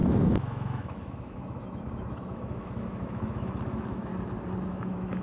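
Motorcycle engine running steadily at low revs as the bike rolls slowly, with an even low pulsing. It follows a loud wind rush on the microphone that cuts off abruptly about half a second in.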